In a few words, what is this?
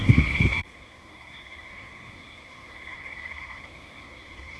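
frogs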